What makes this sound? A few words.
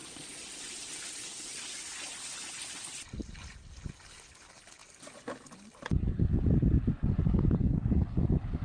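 pouring water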